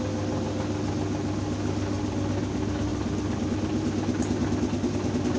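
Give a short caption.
Front-loading washing machine running with a steady electric hum.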